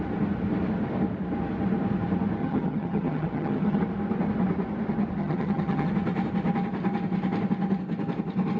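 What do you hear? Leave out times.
Narrow-gauge steam train approaching and passing close by, with a steady hum and the coaches' wheels clicking over the rail joints.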